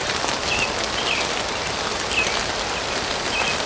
Soundscapes > Nature
Light rain falls at the edge of a meadow surrounded by forest. Morning birds call, robins, sparrows, varied thrush, ruffed grouse and others.
wet, birds, weather, field-recording